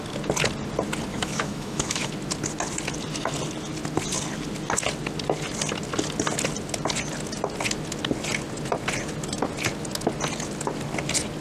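Metal spoon clinking and scraping against a stainless steel mixing bowl while thick pancake batter is stirred slowly, with irregular light clicks one or two a second over a faint steady hum.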